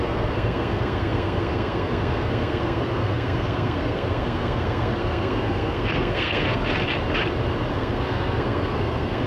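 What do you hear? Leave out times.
Steady cabin noise of a car driving on a snow-covered road, with the heater fan blowing on high for defrost.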